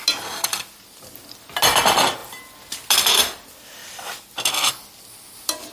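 A metal serving spoon scraping and clinking against a pan and a china plate as food is dished up, in about five separate short strokes, the loudest about two seconds in.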